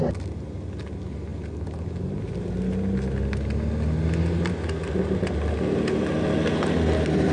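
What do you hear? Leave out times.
BMW G80 M3 Competition's twin-turbo inline-six, breathing through a Valvetronic Designs titanium exhaust, falling back from a rev toward idle.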